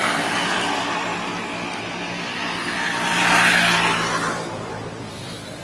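A motor vehicle passing on the road, growing louder to a peak about three and a half seconds in, then fading away.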